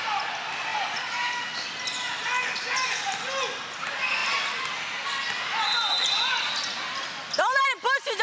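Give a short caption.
Youth basketball game in a large indoor gym: a basketball dribbling on the court amid spectators and players talking and calling out, with short sneaker squeaks on the sport-court floor now and then.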